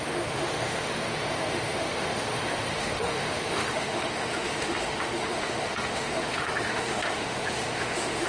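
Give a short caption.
Hand tools clinking and clicking against the metal of a riding mower's carburetor mounting as a bolt is worked into place.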